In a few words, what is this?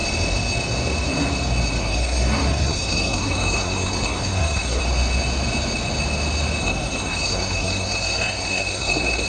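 compressed air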